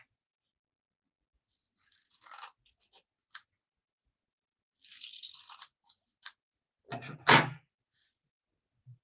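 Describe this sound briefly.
Scissors snipping through paper in short, separate cuts with light paper rustling between them.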